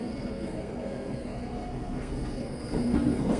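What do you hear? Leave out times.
Train wheels running over the tracks through station pointwork, with steady rail noise and a high wheel squeal.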